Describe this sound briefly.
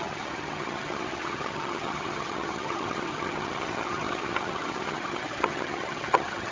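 Shallow creek water running steadily over stones.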